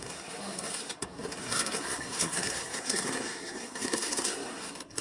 elevator moving scraping metal sliding
sounds recorded on zoom h2n, edited in audacity.
descending, friction, grinding, lift, metallic, scraping, scuff, slide